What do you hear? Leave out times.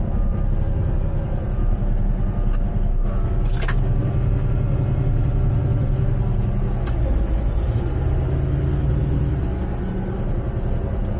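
Motor grader's diesel engine running steadily, a loud low rumble.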